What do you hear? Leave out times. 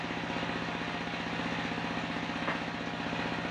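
Large sawmill circular saw ripping coconut-palm (glugu) slabs, over the steady running of its stationary engine.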